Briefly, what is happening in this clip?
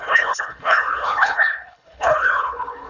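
A dog barking several times in the background.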